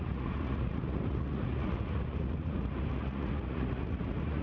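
Yamaha XT 660's single-cylinder engine running steadily at cruising speed, mixed with a steady rush of wind over the onboard camera's microphone.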